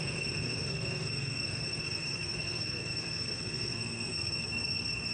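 A steady high-pitched whine that holds one pitch throughout, over a low rumble.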